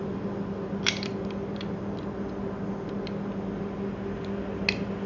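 Small clicks and taps of a plastic part being fitted into the metal slide of an airsoft Colt 1911 gas blowback pistol, with the sharpest click about half a second in and another near the end. A steady low hum runs underneath.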